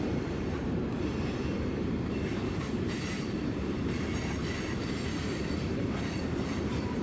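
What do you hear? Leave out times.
Freight cars of a long mixed freight train rolling past: a steady rumble of steel wheels on the rails, with scattered clicks and clanks over the rail joints.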